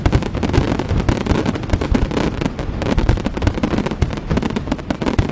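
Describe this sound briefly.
Aerial firework shells bursting in a dense, unbroken barrage of bangs and crackling stars.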